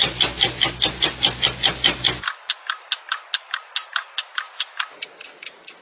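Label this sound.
ticking sound effect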